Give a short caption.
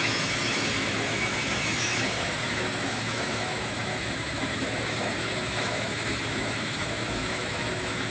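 CNC waterjet cutter cutting through a metal sheet: the high-pressure jet makes a loud, steady hiss.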